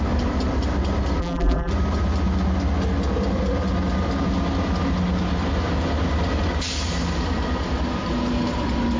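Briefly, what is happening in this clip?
CSX freight train rolling by with a steady, loud rumble of rail cars and diesel locomotives.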